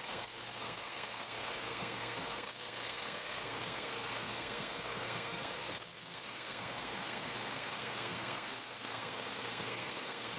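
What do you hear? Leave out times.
Small narrow-belt grinder running, with the epoxied handle scales of a neck knife pressed against the abrasive belt and ground flush: a steady grinding hiss over the motor's hum.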